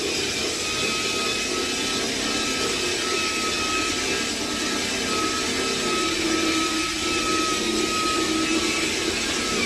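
Corded electric drill running steadily as its bit bores through the ambulance's metal body wall, with a constant motor whine; it stops shortly before the end.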